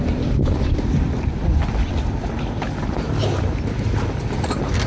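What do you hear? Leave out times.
Footsteps on a concrete walkway with indistinct voices in the background and a low rumble on the microphone.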